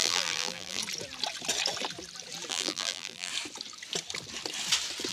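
Water splashing and dripping as a mesh net bag packed with small fish is handled and lifted in shallow river water, in quick irregular splashes and drips.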